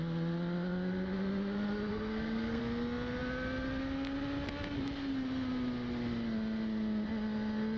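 Yamaha XJ6's inline-four engine pulling under throttle, its pitch rising smoothly for about five seconds, then easing off and holding steady, over constant wind and road noise.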